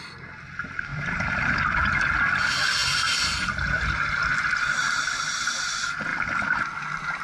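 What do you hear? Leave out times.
Scuba diver breathing through a regulator underwater: a steady hiss.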